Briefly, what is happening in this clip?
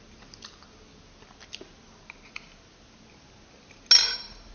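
Close-miked chewing of poha topped with crunchy sev, with many small crunches and mouth clicks, and a metal spoon scraping and clinking on a ceramic plate.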